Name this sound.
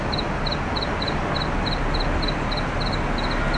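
cricket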